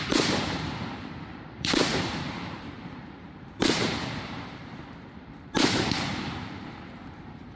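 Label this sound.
firework cake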